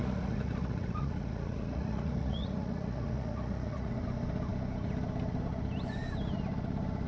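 Bajaj Chetak scooter engine running steadily under way, heard from the rider's seat, with a few faint high chirps over it about halfway through and near the end.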